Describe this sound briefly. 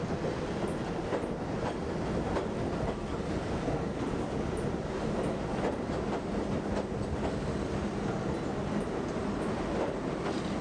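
A train of retired R42 subway cars rolling past on steel rails, with a steady rumble and the clickety-clack of wheels over rail joints.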